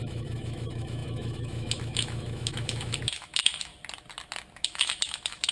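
A spray can of primer being shaken, its mixing ball rattling in quick clicking bursts. Under the first part a steady low hum runs and cuts off suddenly about three seconds in.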